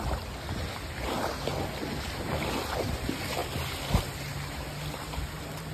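Fast-moving floodwater rushing and splashing, with wind buffeting the microphone. A single sharp thump, the loudest sound, comes about two-thirds of the way in.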